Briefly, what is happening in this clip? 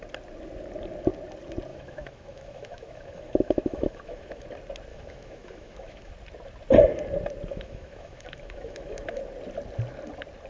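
Muffled underwater water sound picked up by a submerged camera while snorkeling: a steady low wash of moving water.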